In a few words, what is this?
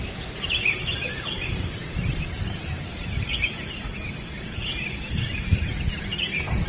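birds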